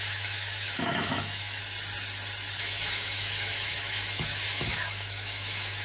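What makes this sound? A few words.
frying pan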